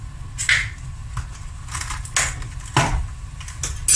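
Kitchen utensils and containers being handled: a few scattered sharp clicks and knocks, then a short, louder scraping rustle near the end.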